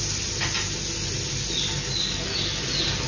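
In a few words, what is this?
sizzling butter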